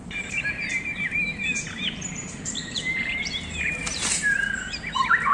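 Several birds chirping and twittering, with many short overlapping calls and a few held whistles, over a light outdoor background hiss.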